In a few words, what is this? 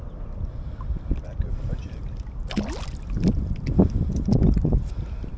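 water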